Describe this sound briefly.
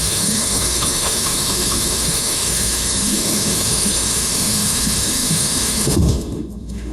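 Kitchen faucet running steadily into a stainless steel sink as greasy hands are rinsed under it.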